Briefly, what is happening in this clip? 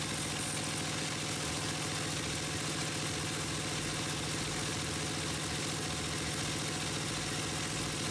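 Band sawmill running steadily, its blade ripping lengthwise through a large timber log: a constant machine hum with several steady tones and no breaks.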